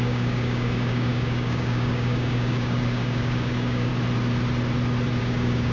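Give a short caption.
Piston engine and propeller of a light aerobatic aircraft running steadily, heard from inside the cockpit as a constant drone that holds one pitch.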